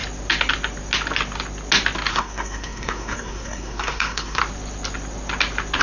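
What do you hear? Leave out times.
Computer keyboard typing: irregular key clicks in short bursts, with brief pauses between them.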